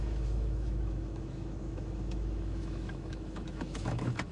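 Car engine running, heard from inside the cabin as a steady low rumble, with a few light clicks near the end.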